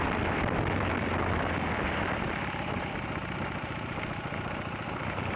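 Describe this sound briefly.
Triumph Bonneville's parallel-twin engine running under way, heard from on board the bike over a heavy rush of wind and road noise.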